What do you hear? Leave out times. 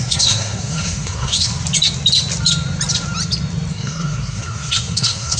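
Small birds chirping: many short, high chirps at irregular intervals.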